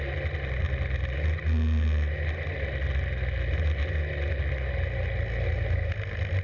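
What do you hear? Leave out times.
Norton 750 Commando's parallel-twin engine running hard under load on a hillclimb. The note shifts a few times as the revs change.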